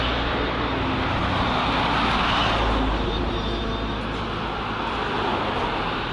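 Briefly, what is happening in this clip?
Motorcycle engines running in a column, with heavy road and wind noise that swells and eases a few times as machines go by.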